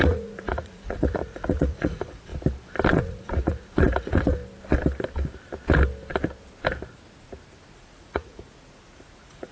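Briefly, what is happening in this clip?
Quick footsteps crunching on dry pine needles and leaves.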